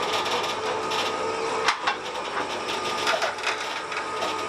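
Electric trailer winch running steadily as it drags an old car whose wheels don't roll up the trailer deck, with small creaks and clicks from the car and cable, and a sharp knock about one and a half seconds in.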